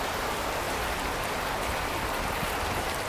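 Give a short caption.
Steady rushing and splashing of running water from small fountain jets, an even hiss that holds at one level throughout.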